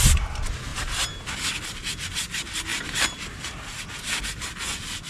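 A short hiss of aerosol brake cleaner that stops about half a second in, then a rag wiping the metal brake backing plate of an ATV drum brake in many short rubbing strokes.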